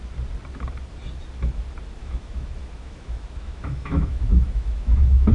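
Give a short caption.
Dull knocks and bumps of a fish measuring board being handled against a fishing kayak, over a low rumble.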